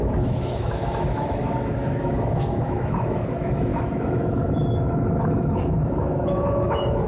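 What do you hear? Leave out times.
Toyohashi Railroad Mo780 tram running along its street track, heard from inside the car: a steady running rumble of the car body and wheels on the rails.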